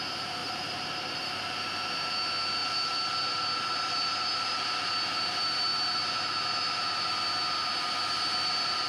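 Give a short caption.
Airbus A330-200 freighter's twin turbofan engines running at taxi power.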